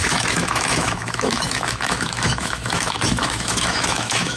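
Clear plastic bag of steel pin punches being handled over kraft packing paper: the plastic crinkles and the punches click against each other in quick, irregular taps.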